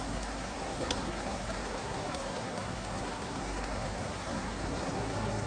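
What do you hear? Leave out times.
Heavy rain falling steadily on the ground, a dense even hiss with scattered sharper drop splashes.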